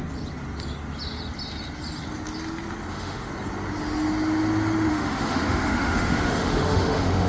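Motor vehicle engine running nearby, a low steady hum that grows louder through the second half.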